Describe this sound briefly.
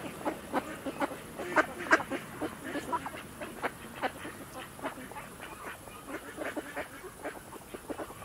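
Ducks quacking faintly on and off: many short calls scattered through.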